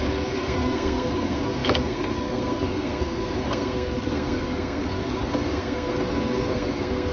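TIG welding arc running steadily with a hiss and a faint steady whine, laying a fillet weld on unground steel strip with its surface left uncleaned.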